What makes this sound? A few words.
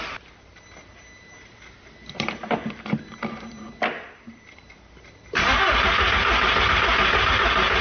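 engine starter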